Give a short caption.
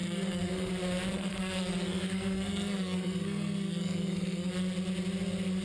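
XAircraft X650 V4 quadcopter's electric motors and propellers humming steadily in flight.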